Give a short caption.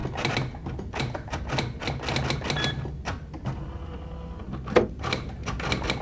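Electric typewriter being typed on.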